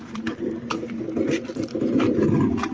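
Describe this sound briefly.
A motor vehicle on the road getting louder as it approaches.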